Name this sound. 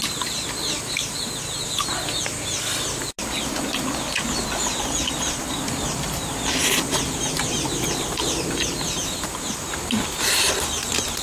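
bird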